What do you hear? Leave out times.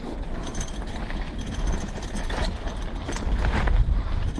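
Mountain bike riding down a woodland trail: tyres running over dirt and stones with continual irregular rattling and knocking of the bike, over a low rumble of wind on the microphone.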